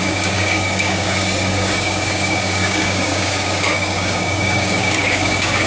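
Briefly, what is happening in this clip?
Stir-frying noodles in a wok over a hawker-stall gas burner: a steady burner and extraction-fan roar.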